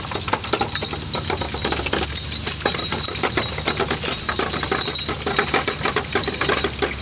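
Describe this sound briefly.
Early-1900s John Deere farm wagon rattling and clattering, with harness chains clinking, as a pair of camels pulls it along.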